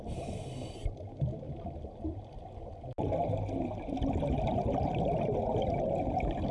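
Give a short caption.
A scuba diver breathing through a regulator, heard underwater.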